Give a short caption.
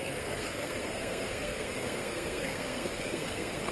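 A steady low rumble of outdoor noise on a worn camera's microphone.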